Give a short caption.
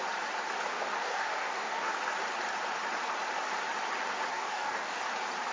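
Shallow stream running over stones: a steady, even rush of water.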